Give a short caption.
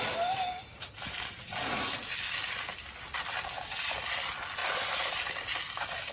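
Fingers scrubbing a thick shampoo lather through wet hair, a faint crinkly squishing of the foam that comes in uneven strokes with brief pauses.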